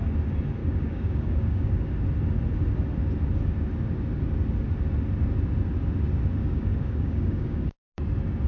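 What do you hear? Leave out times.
Airbus A320 cabin noise heard beside the wing: a steady, low jet-engine roar and airflow rumble as the airliner climbs out after takeoff.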